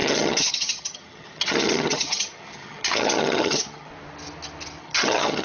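Small two-stroke engine being pull-started on HHO gas from an electrolysis cell: four quick pulls of the recoil starter about a second and a half apart, each a short burst of the engine turning over without it catching and running on.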